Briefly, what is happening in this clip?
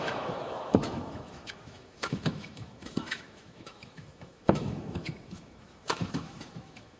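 Badminton rally.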